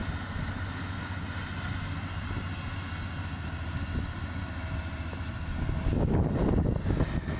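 Kubota combine harvester's diesel engine running steadily as it cuts rice. About five and a half seconds in, wind begins buffeting the microphone with a gusty low rumble.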